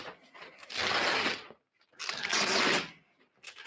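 Hook-and-loop (Velcro) fastening ripping apart as a fabric honeycomb grid is peeled off a Godox 30 x 120 strip box: a series of rips about a second apart, the last one short.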